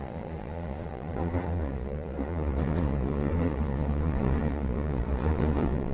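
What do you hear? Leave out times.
Keisei 3100-series electric train pulling away and gathering speed, heard from the driver's cab.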